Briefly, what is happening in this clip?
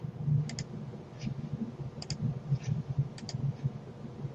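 Computer mouse clicking at scattered moments, some clicks in close pairs, over a faint low hum.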